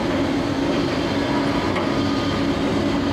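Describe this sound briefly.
A hydraulic hammer (breaker) on a Cat 330DL excavator pounding rock in rapid, even blows.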